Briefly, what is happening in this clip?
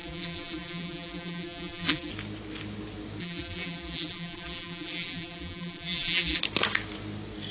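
Small plastic glitter bottles being handled and shaken out.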